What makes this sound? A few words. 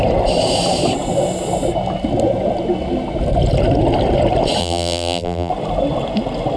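scuba regulator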